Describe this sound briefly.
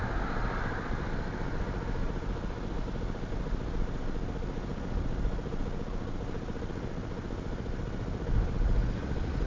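Car engine and road rumble heard from inside the cabin on a dashcam microphone, driving on a wet road.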